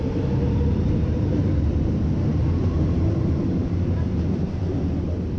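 Melbourne Metro suburban electric train running past close by along the platform: a steady, loud low rumble that begins to fade near the end as the last carriage goes by.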